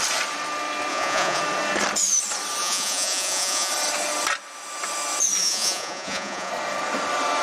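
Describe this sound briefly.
Concrete tile press machine running with a steady motor noise as it cycles.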